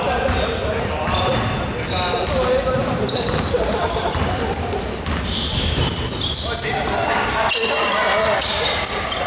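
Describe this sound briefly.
Basketball dribbled and bouncing on a hardwood court, with players' voices calling out, echoing in a large sports hall.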